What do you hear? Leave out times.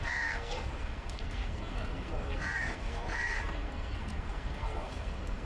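A crow cawing six short times.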